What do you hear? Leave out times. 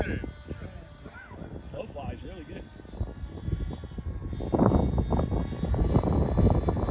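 Brushless electric motor and pusher propeller of an FMS Flash 850mm RC jet in flight.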